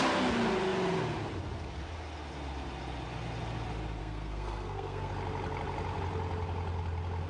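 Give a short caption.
2016 Camaro SS's 6.2-litre V8 idling through a quad-tip variable exhaust.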